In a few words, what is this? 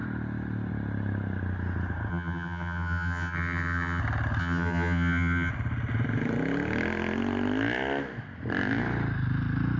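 dirt bike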